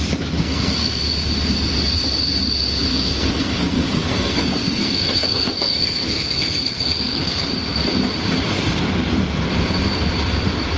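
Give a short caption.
A carriage's bogies rolling along the track, heard from inside the carriage at an open window, with the clatter of wheels over rail joints and a steady low drone from the diesel-electric locomotive ahead.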